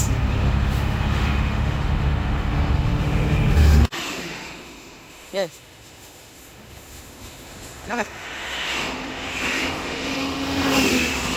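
Car interior noise: a steady low rumble from the engine and tyres while driving, which cuts off suddenly about three and a half seconds in. After that comes quiet outdoor background with a brief laugh and a short "yes", and a faint hum that grows louder near the end.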